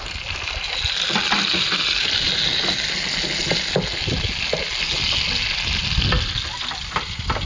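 Diced Spam with onions and garlic sizzling in a frying pan as sliced tomatoes and bell peppers are added, with a wooden spatula scraping and stirring. The sizzle swells about a second in and eases near the end.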